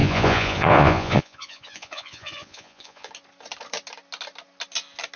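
Metal spatula cutting brownies in a glass baking dish: a sharp clink against the glass about half a second in, then only a few faint clicks and taps as the sound drops almost to silence.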